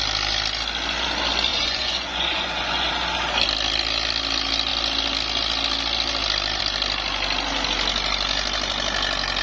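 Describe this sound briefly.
Belarus MTZ-50 tractor's four-cylinder diesel engine running steadily under load while pulling a tine cultivator through dry, cloddy soil.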